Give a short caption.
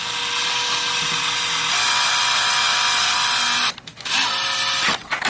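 DeWalt cordless drill running as it bores a hole through the plastic grille.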